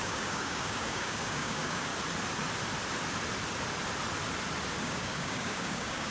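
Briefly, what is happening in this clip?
Steady rush of flowing river water, an even unbroken sound that holds at one level throughout.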